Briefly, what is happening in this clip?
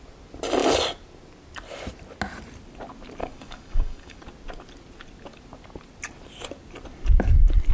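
Close-miked eating of tteokbokki with wide glass noodles and rice cakes: wet biting and chewing.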